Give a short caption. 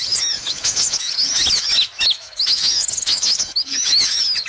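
Konin (kolibri ninja) sunbird calls in a lure recording: a loud, dense, unbroken stream of rapid, high-pitched chirps and twitters, the kind of call played to draw in wild sunbirds and provoke rival males.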